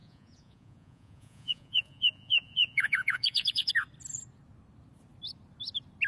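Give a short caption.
Caged songbird singing.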